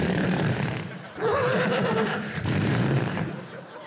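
A man imitating a horse with his voice through a handheld microphone. There are two loud, rough bursts, the second carrying a wavering whinny.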